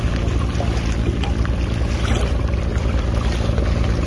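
Outboard motor of a small rescue boat idling steadily, a low even hum, with wind noise on the microphone over it.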